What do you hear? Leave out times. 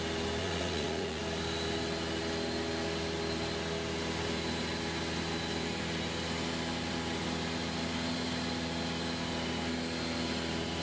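Cessna 172's piston engine and propeller droning steadily in cruise, heard inside the cabin.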